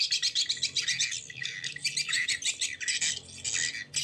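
Two swiftlet call recordings playing at once through a pair of horn tweeters: a dense, rapid, high twittering and chirping of swiftlet lure calls. These are the call sounds (suara panggil) used to draw young swiftlets into a nest house.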